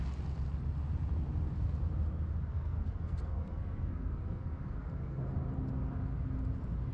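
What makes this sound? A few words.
engine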